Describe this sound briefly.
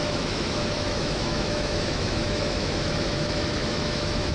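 Glass processing line machinery running steadily.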